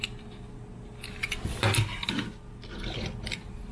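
Light clicks of small die-cast Matchbox cars being handled, put down and picked up, with one louder clack near the middle.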